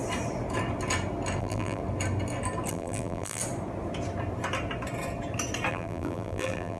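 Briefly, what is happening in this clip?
Irregular metallic clinks and taps of hand tools and bicycle parts being handled while a mountain bike is taken apart, over a steady low hum.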